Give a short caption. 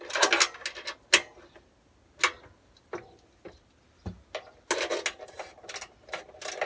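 Bursts of quick metallic clicking from a ratchet spanner driving bolts into the metal frame of a tractor seat, with knocks and rattles of the steel parts being handled between runs.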